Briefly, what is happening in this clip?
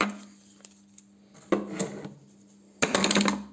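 Hand tools and a metal bolt handled on a tabletop.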